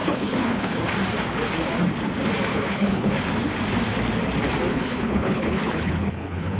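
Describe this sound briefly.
Motor boat engine running with water splashing and rushing past the hull, and wind buffeting the microphone.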